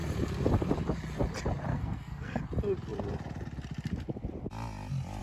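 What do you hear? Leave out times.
Dirt bike engine revving up and down over and over as it is ridden round a motocross track.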